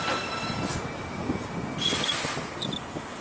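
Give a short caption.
A New York City subway 5 train of R142 cars pulls into an elevated station, its wheels rumbling on the rails with a high steady squeal.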